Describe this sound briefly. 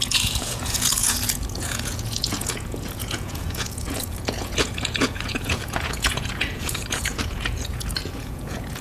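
Close-miked crisp crunching and chewing as pieces of Kyochon Honey Combo glazed fried chicken are bitten into and eaten, with many sharp crackles from the crust.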